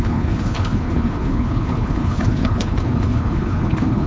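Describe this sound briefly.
Steady low rumble of an Airbus A380 cabin in flight, the engine and airflow noise heard inside the lavatory.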